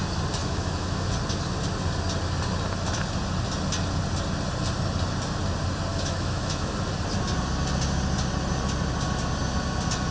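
Parked ambulance's engine idling, a steady low rumble, with faint ticks over it; the rumble shifts slightly about seven seconds in.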